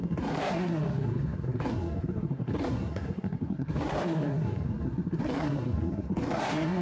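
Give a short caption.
Kawasaki Vulcan 650's parallel-twin engine breathing through a custom muffler.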